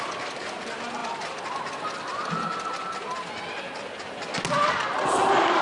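Arena crowd hubbub, then about three-quarters of the way in a single sharp smack of a volleyball being struck on a jump serve, after which the crowd noise swells into cheering.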